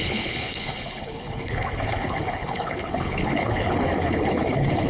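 Underwater sound of a scuba diver's breathing: a brief hiss at the start, then bubbling and gurgling from exhaled air that grows louder over the last couple of seconds.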